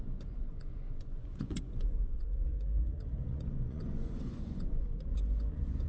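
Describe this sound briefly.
In-cabin sound of a 2010 Skoda Fabia II's 1.6 TDI four-cylinder diesel engine and tyres on a wet road: a steady low rumble.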